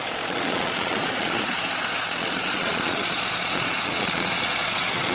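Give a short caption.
New Holland TT55 tractor's diesel engine running steadily under load while its rear rotary tiller works through wet paddy-field mud.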